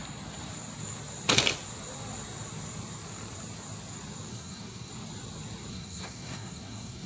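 Crickets chirring steadily in the background. About a second in comes one short, loud noise, and a much fainter one comes near the end.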